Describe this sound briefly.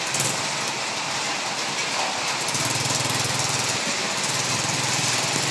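Heavy rain falling steadily, with a small motorcycle engine running at low revs.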